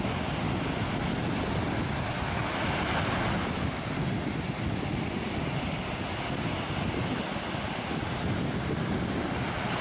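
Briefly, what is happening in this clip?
Sea surf on a sandy beach.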